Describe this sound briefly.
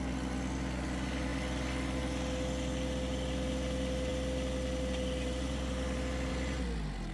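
Compact tractor engine running steadily under way, with a steady high whine over the engine note.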